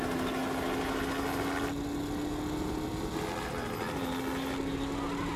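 Car engine pulling hard under acceleration, its note climbing steadily, dropping as it shifts up about four seconds in, then climbing again.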